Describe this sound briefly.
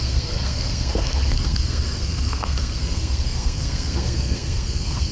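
Outdoor ambience: a steady low rumble and a steady high hiss.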